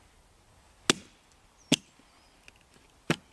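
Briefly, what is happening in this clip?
Small hatchet chopping a short piece of wood held upright on a log, splitting it into kindling.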